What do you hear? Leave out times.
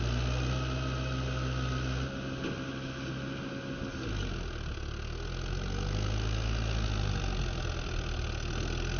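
Mahindra tractor's diesel engine running as it pulls a trailer, its speed rising and falling again and again, with steady stretches in between.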